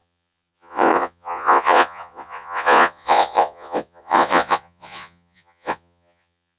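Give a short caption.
Brown packing tape being slit with a utility knife and peeled off, and bubble wrap crinkling as it is pulled open, in irregular bursts of ripping and crackling with short pauses between.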